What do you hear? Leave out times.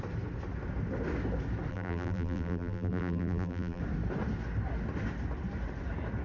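Keio Line electric commuter train running on rails, heard from inside the train: a steady low rumble of wheels on track with irregular clacks as the wheels cross rail joints and points.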